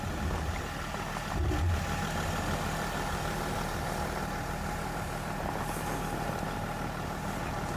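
A vehicle engine idling with a steady hum, with two short low bumps about one and a half seconds in.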